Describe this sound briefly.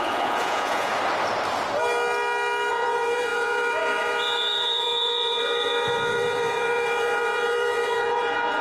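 Basketball game sounds echoing in a large hall: the ball bouncing on the court among players' and spectators' voices, with two long, high referee's whistle blasts.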